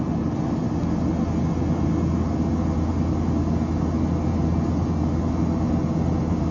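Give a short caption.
Steady cabin noise of a Boeing 737-800 in flight, heard from a window seat beside the engine: its CFM56-7B jet engines running evenly, a deep hum with several steady tones over a rushing hiss.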